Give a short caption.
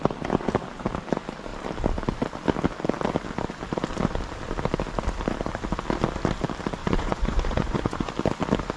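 Steady rain falling, with a dense, continuous patter of drops striking surfaces close by.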